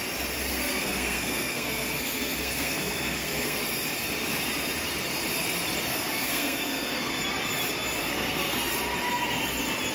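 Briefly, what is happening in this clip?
Battery-powered ride-on toy motorbike driving across a tiled floor: the steady whir of its small electric motor and hard plastic wheels rolling, with no break.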